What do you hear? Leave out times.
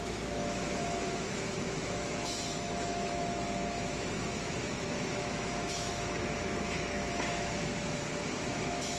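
SP-ZD4500x2500 automatic jumbo folder gluer running corrugated board through: a steady mechanical clatter of the feed and folding sections.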